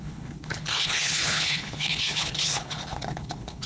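A page of a printed art book being turned by hand: a papery rustle starting about a second in, followed by a few lighter rustles as the page is laid flat.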